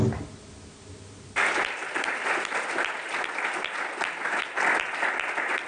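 Audience applauding, starting about a second in, with one person's claps standing out sharply and evenly at about two and a half claps a second.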